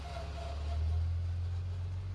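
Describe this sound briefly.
Truck engine running with repeated swells of throttle while an electric winch winds in, its motor whine sagging and recovering under load, as the truck and an empty trailer are dragged out of soft mud.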